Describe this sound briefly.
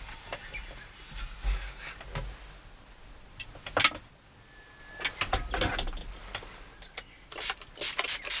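Heavy rain and wind on the shell of a small truck camper: a steady low rumble with scattered irregular taps and knocks.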